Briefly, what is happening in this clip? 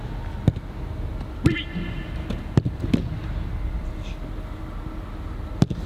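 Footballs kicked hard and stopped by goalkeepers in a shooting drill: a string of sharp thuds at irregular intervals.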